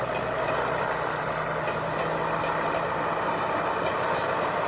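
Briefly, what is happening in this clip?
Passing train.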